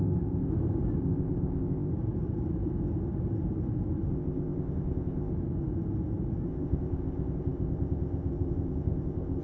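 Steady cabin noise of a jet airliner in flight, heard from a window seat: a constant engine drone and rushing air with a steady hum. It cuts off abruptly just before the end.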